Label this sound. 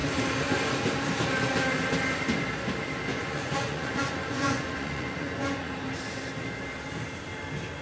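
passenger train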